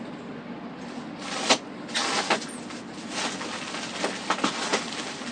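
Styrofoam packing being handled: a run of short scraping, rustling bursts, the sharpest a little under two seconds in.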